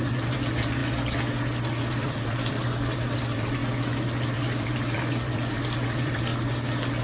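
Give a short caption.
A pan of chicken roast curry simmering and bubbling while it is stirred with a wooden spatula, with a few faint ticks, over a steady low hum.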